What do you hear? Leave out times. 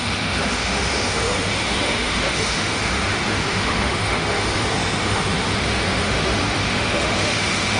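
Aircraft engine running steadily: an even rumble with a steady high whine over it.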